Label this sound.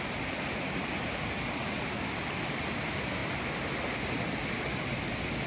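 river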